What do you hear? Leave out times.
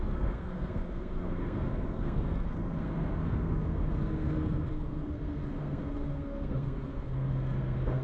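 Ferrari 458 Spider's 4.5-litre V8 running on the move.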